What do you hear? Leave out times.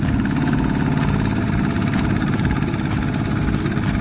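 Two-wheel walking tractor's single-cylinder diesel engine chugging steadily under load as it hauls a loaded trailer through deep mud.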